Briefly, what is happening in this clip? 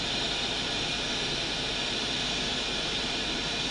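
Hot air rework station blowing a steady hiss of hot air, preheating a graphics card's circuit board so that the connector's solder melts for desoldering.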